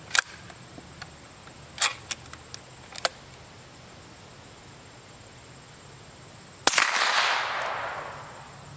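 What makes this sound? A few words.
suppressed rifle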